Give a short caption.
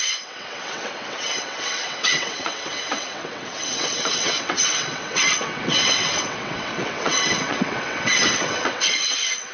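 Steel wheels of a slowly moving passenger train squealing on curved track, in short high-pitched squeals over and over.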